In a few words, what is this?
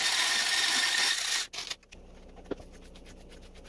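hand mixer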